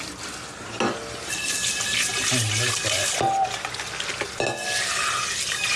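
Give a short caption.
Kitchen faucet running onto broccoli in a small stainless steel strainer in the sink, water splashing over the florets to rinse the dirt off.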